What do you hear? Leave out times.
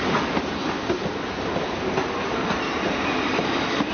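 A long GWR Hitachi Intercity Express Train rumbling slowly past along the platform, wheels clattering on the track.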